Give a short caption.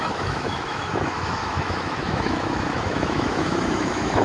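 Diesel farm tractors driving past one after another, their engines running steadily.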